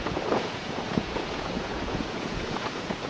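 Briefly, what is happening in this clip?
Steam venting from hot lava debris on a volcanic dome, a steady rushing hiss with scattered small ticks and crackles.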